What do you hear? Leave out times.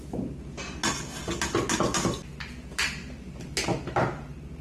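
Scattered light clinks and taps of rock painting: paintbrushes knocking against a plastic water cup and paper palettes, and rocks set down on the tabletop.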